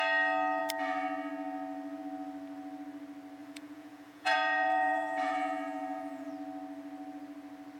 Cachoeira, Bahia, Brazil - Sino da Igreja Matriz de Cachoeira
Sexta-feira, sete da manhã... o sino da igreja toca.
Gravado com um sony icd px312.